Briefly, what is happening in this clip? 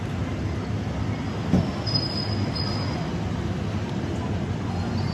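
Busy street noise: a steady rumble of traffic with background hubbub.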